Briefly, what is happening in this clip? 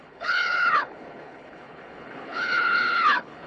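Ocean surf breaking and washing up the beach in slow swells.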